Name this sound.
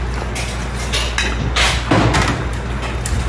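ladle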